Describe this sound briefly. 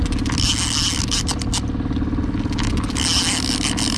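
Boat motor running steadily under a trolling boat.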